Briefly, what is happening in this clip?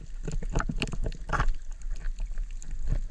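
Water heard from underwater, sloshing and gurgling.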